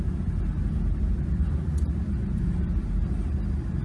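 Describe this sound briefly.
Steady low rumble of running machinery, unchanging throughout.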